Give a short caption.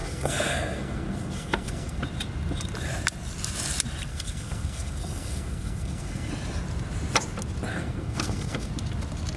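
Spark plug wire boots being pulled off an old ignition coil pack and pushed onto a new one: scattered sharp plastic clicks and short rubbing sounds of hands on the plastic coil pack and rubber boots, over a steady low rumble.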